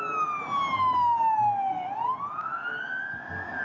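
Emergency vehicle siren in wail mode on a Ford pickup with flashing lights. Its pitch slides slowly down for about two seconds, then climbs back up.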